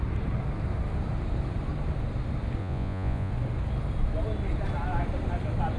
左營區果貿里, Kaohsiung City - Walking in the community
Walking in the collection of residential communities, Birdsong, Traffic Sound, The weather is very hot, Traveling by train